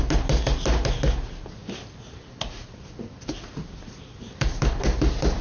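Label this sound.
hands kneading dough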